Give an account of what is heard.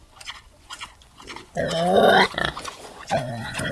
Pig Chewing And Grunting 01
Some pigs eating and then grunting.
animal, chomp, crunch, munching, pigs, swine